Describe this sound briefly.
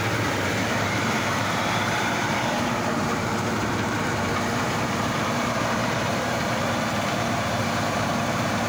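Laverda 3890 combine harvester's diesel engine running steadily, heard from inside the cab as a constant low hum.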